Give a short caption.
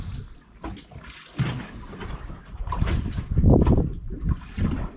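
Water sloshing and slapping against the hulls of a becalmed sailing catamaran as it bobs on a calm swell, in irregular surges with a few short knocks.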